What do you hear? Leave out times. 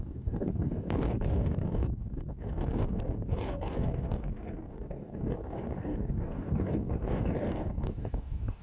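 Ocean surf washing onto a flat beach.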